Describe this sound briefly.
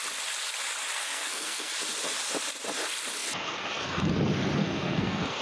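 Sea surf washing and splashing around the shallows, a steady rushing hiss.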